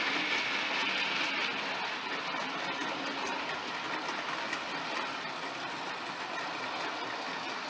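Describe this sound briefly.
A long OO gauge model freight train hauled by a model 9F locomotive, rolling past on the track: a steady running noise of many wagons' wheels on the rails.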